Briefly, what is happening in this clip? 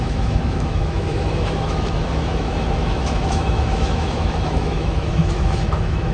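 Steady low drone and hum of a powered-up Airbus A350 cockpit on the ground, its air-conditioning and equipment fans running, with a few faint clicks.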